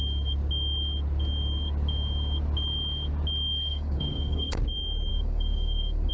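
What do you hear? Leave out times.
Yuchai diesel engine of a front loader running steadily on a little throttle while still cold, just after its fuel injection pump was refitted.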